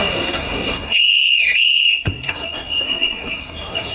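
Railway staff hand whistle blown in two quick, loud, high-pitched blasts run together, the station's signal to the park-railway train.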